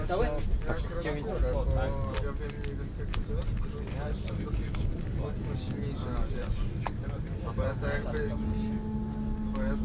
Railway Station, Katowice, Poland - (56) Buying train ticket
Buying train ticket at the Railway Station in Katowice.
binaural recording with Soundman OKM + Zoom H2n
sound posted by Katarzyna Trzeciak